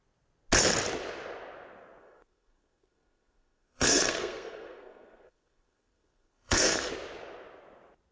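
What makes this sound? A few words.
rifle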